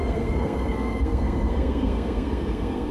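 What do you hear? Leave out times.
Tram running on its rails.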